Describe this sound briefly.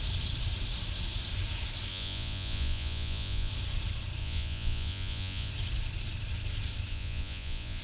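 Motorcycle cruising at road speed, heard from a camera mounted on the bike: a steady rush of wind over the microphone with a deep engine and road rumble underneath.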